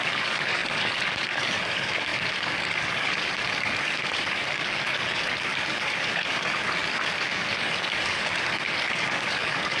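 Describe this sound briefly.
Whole moonfish shallow-frying in oil in a wok: a steady sizzle dotted with many small crackling pops.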